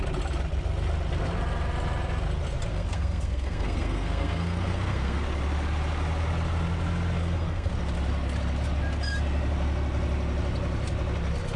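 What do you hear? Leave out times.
UTB 445 tractor's diesel engine running steadily, heard from the driver's seat inside the cab.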